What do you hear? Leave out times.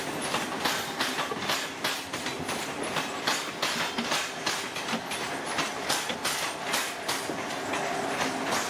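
WCAM-2P dual-current electric locomotive running light.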